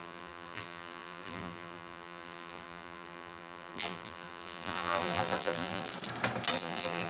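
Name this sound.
switch clicks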